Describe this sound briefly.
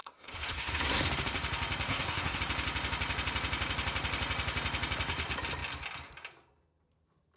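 A DuroMax 18 hp single-cylinder engine swapped into a Club Car DS golf cart, cranked by the cart's original starter generator.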